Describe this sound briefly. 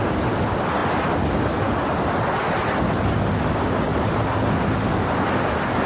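Can-Am XMR 1000 ATV's V-twin engine running at a steady cruising speed, largely buried under heavy wind rushing over the microphone.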